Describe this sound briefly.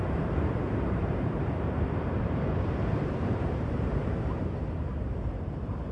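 Ocean surf.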